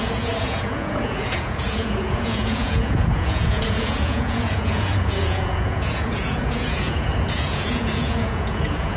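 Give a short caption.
Aerosol spray-paint can hissing in repeated bursts of varying length, cutting on and off many times as a coat of silver paint is sprayed on in short passes. A few light knocks and a low steady rumble sit underneath.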